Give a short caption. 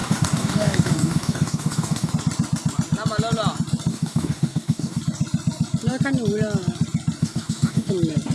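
Engine of a small motorised wooden boat running steadily with an even, rapid pulse.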